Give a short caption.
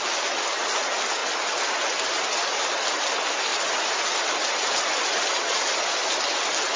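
Steady rain falling, an even, unbroken sound of many drops, weighted toward the high end with little low rumble.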